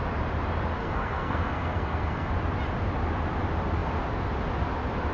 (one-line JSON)
{"title": "ITÜ Architechture bldg survey, Roof Terrace", "date": "2010-03-06 23:49:00", "description": "sonic survey of 18 spaces in the Istanbul Technical University Architecture Faculty", "latitude": "41.04", "longitude": "28.99", "altitude": "62", "timezone": "Europe/Tallinn"}